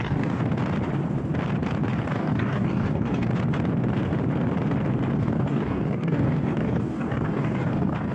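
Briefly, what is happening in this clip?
Steady wind rush on the microphone of a motorcycle riding at road speed, with the bike's running noise beneath it.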